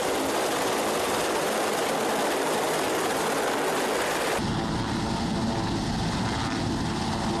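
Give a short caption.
Large military helicopters' turbine engines and rotors running on a ship's flight deck.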